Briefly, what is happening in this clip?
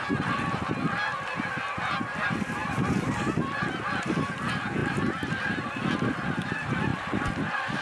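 A large flock of geese flying over, many birds honking at once in a continuous, overlapping clamour.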